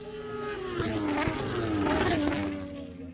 moto two free practice one ... maggotts ... dpa 4060s to MixPre3 ...
Towcester, UK, 27 August 2021, 10:55